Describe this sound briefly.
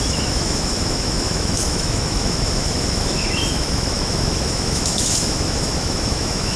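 Forest insects, crickets or cicadas, keep up a steady high-pitched drone.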